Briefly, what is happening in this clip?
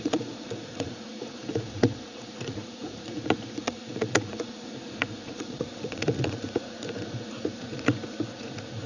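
Plastic building bricks (Lego-compatible) clicking as they are handled, snapped together and set down on a tabletop.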